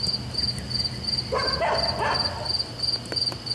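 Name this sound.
dog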